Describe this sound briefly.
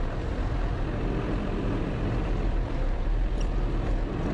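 HEPCO backhoe loader's diesel engine running steadily, heard from inside the cab while the backhoe hydraulics are worked with the control levers.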